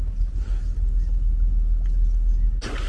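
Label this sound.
kayak paddling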